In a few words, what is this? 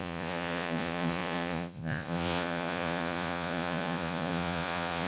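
canoe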